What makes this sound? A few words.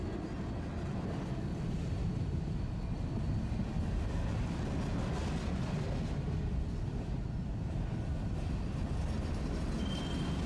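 freight train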